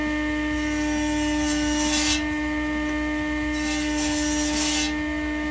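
Table saw motor running with a steady hum, and its blade cutting into a pine block twice, each cut a hiss lasting about a second and a half.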